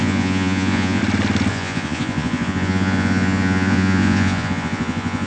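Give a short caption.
ATV engine running steadily under way.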